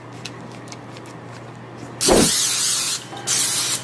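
Aerosol cooking spray hissing onto a metal loaf pan in two bursts, the first about a second long and the second about half a second, to grease it. Before that, faint light scraping of a spoon stirring batter.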